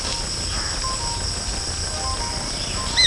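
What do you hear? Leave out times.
Steady high-pitched insect drone, with birds calling over it.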